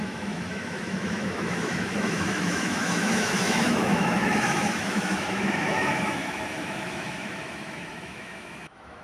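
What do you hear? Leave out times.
Trenord Caravaggio double-deck electric train pulling away along the platform, its running noise fading.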